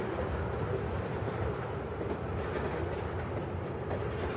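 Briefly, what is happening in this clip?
Freight train of tank cars rolling past at speed. The wheels clack steadily over the rail joints in a continuous rumble.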